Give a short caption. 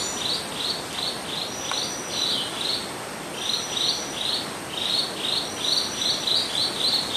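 Rainforest insects calling in chorus.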